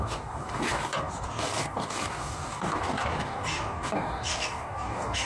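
Short plastic clicks and clacks of a rear wiper blade being worked loose and pulled off the wiper arm's plastic clip by hand, a string of irregular knocks that stops about five seconds in.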